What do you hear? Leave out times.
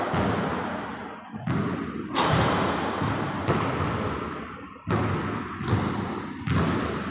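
Basketball bouncing on a hardwood gym floor and hitting the backboard and rim.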